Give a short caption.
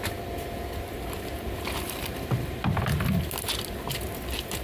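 Large pleated pool filter cartridges being handled and lifted out of the filter tank, bumping and scraping against the tank and each other.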